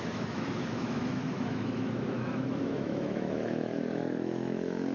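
Street traffic running steadily along a busy city road, with one vehicle's engine drawing close and passing in the last couple of seconds.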